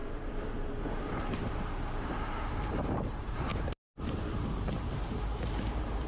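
Wind buffeting the microphone in a steady low rumble, with a few short knocks from a basketball being shot and dribbled on an outdoor court. The sound cuts out completely for a moment about four seconds in.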